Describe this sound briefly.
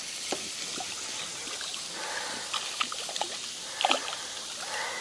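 Spinning reel being cranked: faint intermittent whirring from the reel with scattered small clicks and knocks from handling the rod and reel.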